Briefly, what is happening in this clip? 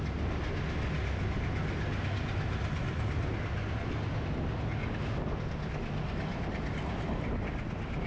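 A passenger train running alongside a freight train of petroleum tank wagons: steady rumble and wheel clatter on the rails.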